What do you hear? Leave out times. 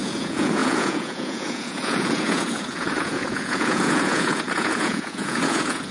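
Skis scraping and carving on packed snow.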